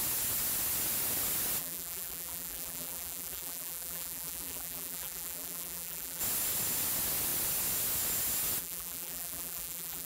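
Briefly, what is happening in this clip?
Homemade turbojet engine running with a loud, steady rushing noise and a high turbine whine.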